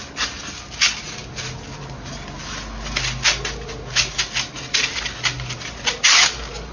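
Expanded polystyrene foam rubbing on foam as a hot-wire-cut piece is slid and lifted out of its block: a string of short scratchy squeaks and scrapes, the loudest a longer scrape about six seconds in.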